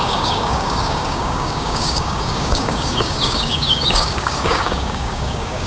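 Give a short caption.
Footsteps on dry gravel and dirt.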